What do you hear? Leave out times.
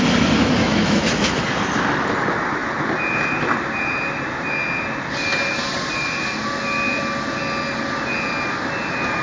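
A freight train of truck trailers and containers on wagons passes close by, growing louder as it comes, its wheels clattering over the rail joints.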